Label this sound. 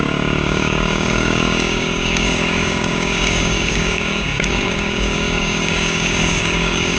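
motorcycle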